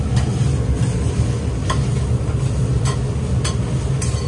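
Metal spatulas pressing and scraping a Hiroshima-style okonomiyaki on a steel teppan griddle, over a steady sizzle and low hum. About five sharp clinks of spatula on steel are spaced through it.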